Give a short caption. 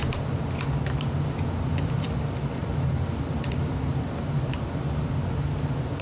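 Screwdriver tips clicking and scraping against a steel circlip and the gears of a Triumph Spitfire gearbox mainshaft as the circlip is pried out of its groove. There are a dozen or so sharp metallic clicks in small clusters, over a steady low hum.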